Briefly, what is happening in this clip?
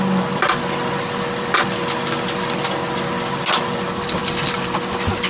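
Curling iron and hair being handled while curling: scattered sharp clicks and small taps at irregular intervals, a few louder than the rest, over a faint steady hum.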